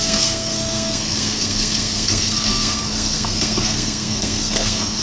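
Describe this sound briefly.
Pork, cabbage and carrots sizzling in a frying pan as they are stir-fried with a wooden spatula and a turner, with a few light clicks of the utensils against the pan.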